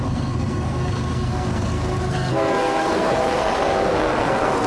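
Canadian Pacific diesel freight locomotives passing close by with a steady engine rumble while the air horn sounds a multi-note chord. A fresh, louder horn blast starts about halfway through and holds to the end.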